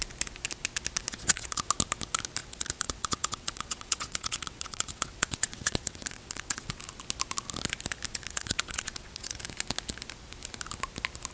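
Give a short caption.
Long acrylic fingernails tapping on front teeth, close to a wired earbud microphone: a dense, continuous run of small sharp clicks.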